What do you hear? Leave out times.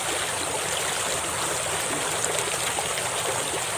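Water running fast down a small stream channel, a steady rushing.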